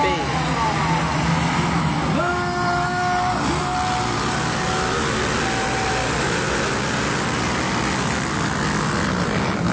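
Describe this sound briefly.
A pack of trail motorcycles revving hard and accelerating away from a race start, their engine notes overlapping and rising and falling in pitch as the riders shift and run down the straight.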